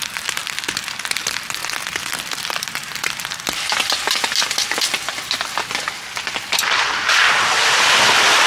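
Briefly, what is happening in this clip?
Food frying in hot oil in a pan, with dense sharp crackles and pops, after a quiet start.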